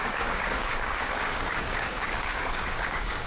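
Audience applauding faintly, a thin patter of many hand claps that fades toward the end.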